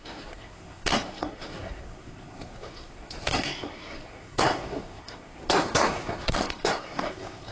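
A string of about seven gunshots at uneven spacing, each loud crack followed by a rolling echo, as a competitor fires on steel targets; about three seconds in, a struck steel plate rings briefly.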